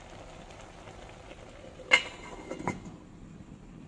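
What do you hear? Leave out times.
Pot of fish steaming over the heat.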